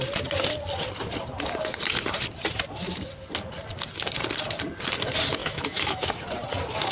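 Paper envelopes being handled and opened and folded banknotes pulled out, giving irregular crisp crinkling and rustling with short tearing sounds.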